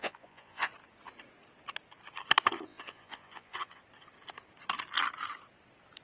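Clear plastic lure case being pried open and handled: scattered clicks and crinkles of the plastic, with a cluster of sharper clicks around the middle and a short crinkling rustle a little past four and a half seconds in, as the lure with its treble hooks is taken out.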